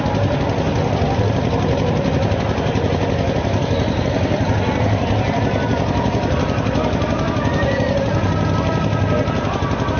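Running machinery with a fast, steady rattle that does not let up, with faint voices underneath.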